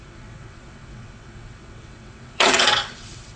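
A single sharp metallic clink from a cigarette lighter, nearly two and a half seconds in, ringing briefly before dying away, over faint room tone with a low hum.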